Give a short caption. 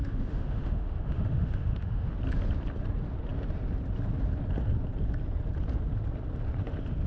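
Wind buffeting the microphone as a mountain bike descends a dirt trail at speed, over the hiss of tyres rolling on dirt and gravel.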